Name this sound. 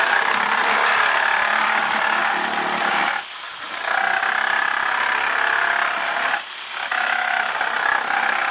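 jigsaw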